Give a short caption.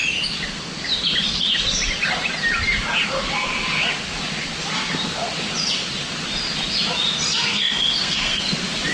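Several songbirds singing and calling in woodland, a scatter of short chirps and whistled phrases overlapping one another.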